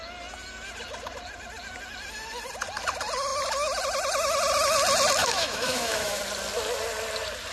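Brushless electric motor and propeller of an RC outrigger boat running flat out across a pond, heard from a distance: a whine that swells over a few seconds and falls away about five and a half seconds in. Its pitch wobbles quickly up and down as the hull keeps hopping.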